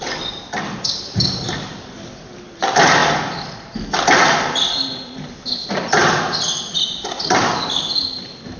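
Squash ball struck back and forth in a rally: sharp racket-and-wall cracks about every one and a half seconds, each echoing through a large hall, with short high squeaks of players' shoes on the court floor between them.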